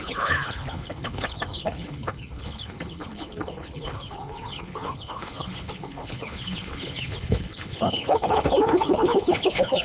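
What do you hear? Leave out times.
Brahma chickens clucking and calling.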